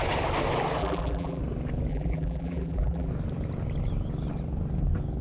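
A cast net hitting the water: a splashy hiss of the mesh and its lead weights striking the surface, lasting about a second. A steady low hum runs underneath afterwards.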